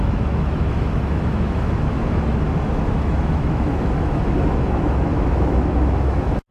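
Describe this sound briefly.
Street traffic: a steady rumble of passing vehicles.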